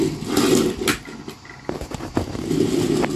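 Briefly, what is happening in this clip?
Plastic toy train's wheels rolling along a wooden floor as it is pushed back and forth, a rumble that comes and goes in several pushes.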